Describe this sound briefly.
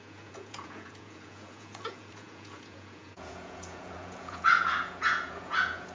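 A dog barking repeatedly in short barks, often two in quick succession, with light clinks of metal tongs against a stainless steel pot.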